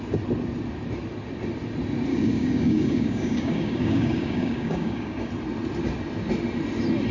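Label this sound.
train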